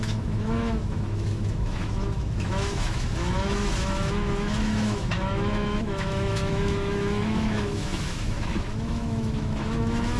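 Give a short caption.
Bilcross race car's engine heard from inside the stripped cabin, the engine note rising and dropping back several times through gear changes, over a constant rumble of tyre and road noise.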